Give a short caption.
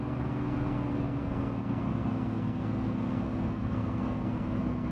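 Paramotor engine running steadily in flight.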